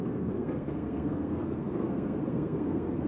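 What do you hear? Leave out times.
Metro train running between stations, heard from inside a crowded car: a loud, steady rumble of wheels on rail and traction gear.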